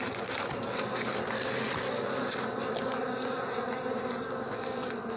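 A swarm of honeybees buzzing steadily around their nest, with a few sharp clicks along the way.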